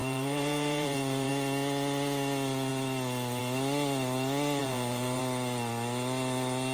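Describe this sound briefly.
Husqvarna 395XP two-stroke chainsaw cutting through a large hardwood log.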